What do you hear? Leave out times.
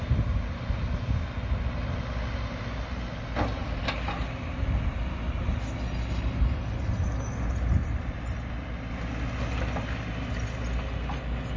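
Diesel engines of a Caterpillar 312 excavator at work and dump trucks running steadily, with occasional sharp knocks.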